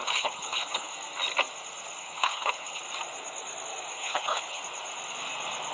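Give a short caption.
Ratchet wrench clicking as it turns the bolts on a car's upper radiator support.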